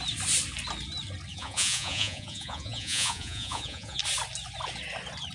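Chickens clucking, with short chirping calls and brief hissy bursts over a steady low rumble.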